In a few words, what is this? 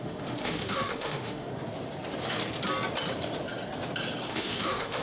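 applause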